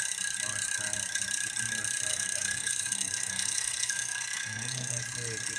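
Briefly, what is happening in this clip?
A steady, even mechanical buzz with several steady high-pitched tones running under everything, with no change in level.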